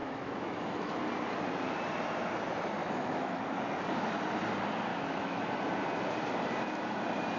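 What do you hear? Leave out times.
Heavy diesel trucks (semi-trailers and road trains) passing close by one after another, with engine noise and tyre noise swelling and easing as each goes by.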